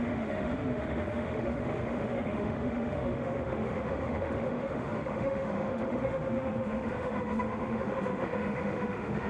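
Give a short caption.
East Rail line electric train running, heard from inside the passenger car: wheels on the rails with a motor whine that falls slowly in pitch as the train slows.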